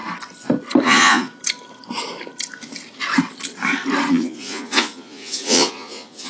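Close-miked eating sounds as spicy pork pata hamonado is eaten by hand: uneven chewing and lip-smacking. A loud sharp sound comes about a second in, and another about a second before the end.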